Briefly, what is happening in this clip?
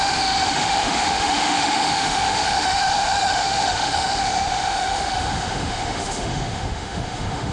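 A train going by.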